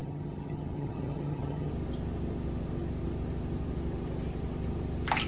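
Steady low machine hum with an even, droning tone throughout, and a brief rising squeak near the end.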